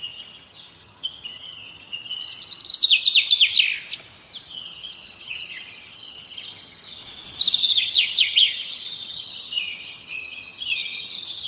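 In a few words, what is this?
bird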